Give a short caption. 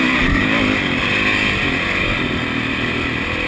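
Dirt bike engine revving up and falling off again and again as it is ridden round a motocross track, heard close up from the handlebars.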